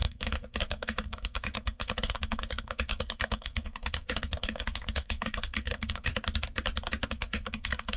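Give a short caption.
Redragon K530 mechanical keyboard with Gateron Milky Yellow switches, switch pads, felt and Cherry-profile ABS keycaps, typed on quickly and without pause.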